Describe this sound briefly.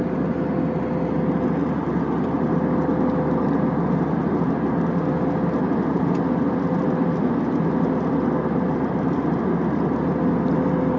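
Jet airliner cabin noise in cruise flight: a loud, even rush of engine and airflow noise with a steady mid-pitched tone running through it, heard from inside the cabin.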